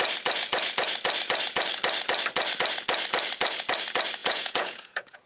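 AR-15 rifle in .223/5.56 fired in rapid semi-automatic succession, about six shots a second, in a steady string that stops about five seconds in, followed by a couple of faint clicks.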